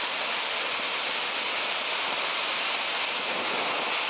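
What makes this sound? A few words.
firework fountain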